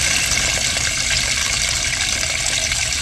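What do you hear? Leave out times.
Dirty waste water from a cleaning machine's drain hose pouring into a ground-level cleanout pipe.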